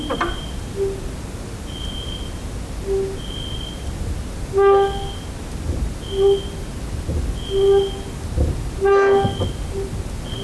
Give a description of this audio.
cricket outside, exercising creaking with wooden doors inside